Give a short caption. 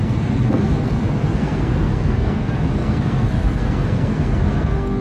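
Steady hum of distant city traffic.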